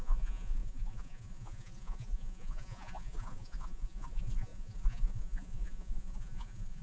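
A stand-up paddleboard/kayak being paddled: small water splashes and drips from the paddle strokes come scattered throughout. Under them runs a loud low rumble of strong wind buffeting the microphone.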